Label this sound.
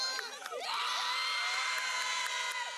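cheering group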